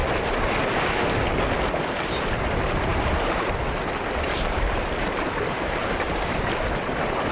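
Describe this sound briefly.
Dense, continuous splashing of a large shoal of tilapia thrashing at the pond surface in a feeding frenzy, with wind buffeting the microphone.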